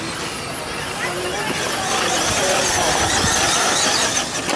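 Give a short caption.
Electric radio-controlled short-course trucks running on a dirt track.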